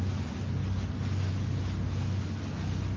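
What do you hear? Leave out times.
Boat engine running steadily with a deep low rumble that swells and eases slightly, with wind and water noise over it.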